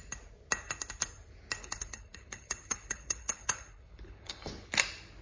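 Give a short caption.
Fingers tapping and clicking on a Nivea Men after-shave balm bottle.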